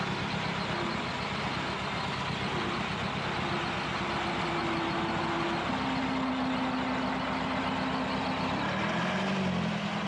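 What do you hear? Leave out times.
Chamberlain R1250 tractor crane's Perkins diesel engine running steadily as the machine is driven.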